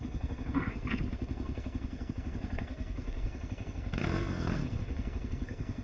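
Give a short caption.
Quad bike engine running as it rides a dirt trail, with a steady haze of wind and tyre noise and a few light knocks.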